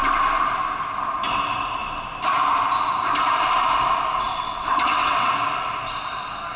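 A racquetball rally: about six sharp hits of the rubber ball off racquets and the court walls, roughly a second apart. Each hit rings on in the enclosed court's echo. The last hit comes about four and a half seconds in, and its ring then fades away.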